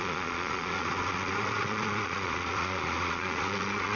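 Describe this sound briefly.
Caterpillar D6R XL bulldozer's diesel engine running steadily under load as the dozer pushes earth with its blade.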